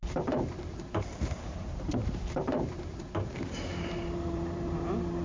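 A few short knocks and handling noises, then about four seconds in a boat motor's steady hum comes in and keeps running.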